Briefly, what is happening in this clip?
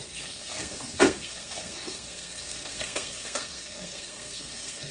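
Onions sizzling steadily in olive oil in a frying pan.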